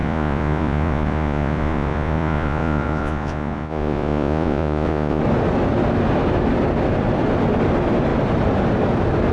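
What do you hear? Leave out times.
Jet airliner engine noise, a steady rushing sound.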